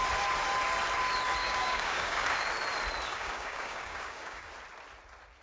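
Audience applauding, with a held tone ending about two seconds in; the applause fades out to silence near the end.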